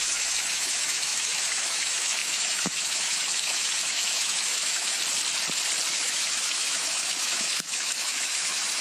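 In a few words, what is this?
stream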